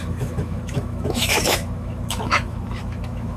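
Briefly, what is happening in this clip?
Close-miked chewing and mouth sounds of eating rice and stewed meat by hand: short wet smacks and clicks.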